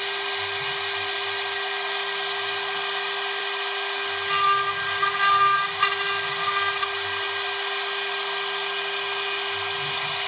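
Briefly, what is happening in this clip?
A 1.5 kW CNC router spindle runs with a steady high whine as its V-bit carves a scrolled pattern into a wooden drawer front.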